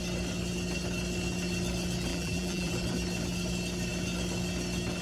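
Drum sample roaster running: a steady machine hum and fan noise from the rotating barrels and burner. It is mid-roast at first crack, and the cracks of the beans are very quiet, hard to pick out over the machine.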